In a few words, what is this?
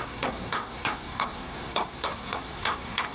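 takoyaki griddle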